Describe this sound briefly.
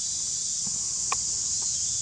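Steady, high-pitched chorus of insects droning without a break.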